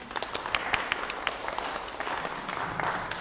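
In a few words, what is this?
applause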